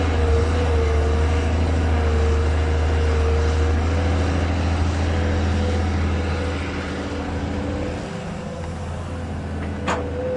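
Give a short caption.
Tracked hydraulic excavator digging and moving earth.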